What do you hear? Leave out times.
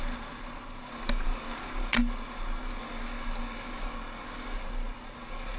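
Dirt bike engine running under way.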